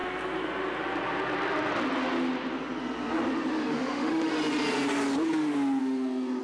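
Porsche 992 GT3 Cup race car's 4.0-litre flat-six on a straight-pipe exhaust, running hard down the straight with a gear change about one and a half seconds in. It grows louder as it nears and passes close by, its pitch dropping as it goes. The tyres hiss through the spray off the wet track as it passes.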